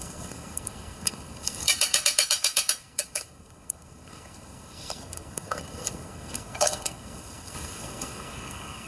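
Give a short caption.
Dry pine needles crackling and rustling as they are handled and bunched by hand.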